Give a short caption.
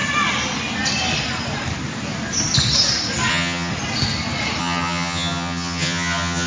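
A volleyball being struck by hand and smacking onto a hard gym floor, echoing around a large hall, over indistinct background voices.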